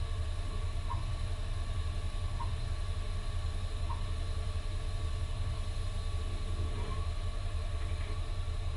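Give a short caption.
Optimum CNC lathe running steadily while threading.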